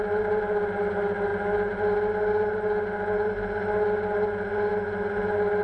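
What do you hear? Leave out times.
Electric motors and propellers of a multirotor drone, heard through its onboard camera, running in a steady whine while it holds position in the air, the pitch wavering slightly.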